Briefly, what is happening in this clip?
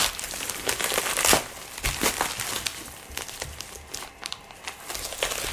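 Shipping packaging being opened by hand: wrapping crinkling and rustling.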